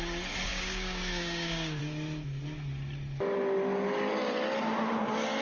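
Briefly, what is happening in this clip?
Nissan S13 drift cars' engines revving up and down hard through drifts, with tires screeching and skidding.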